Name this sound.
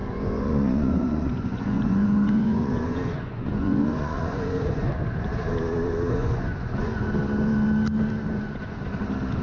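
dirt bike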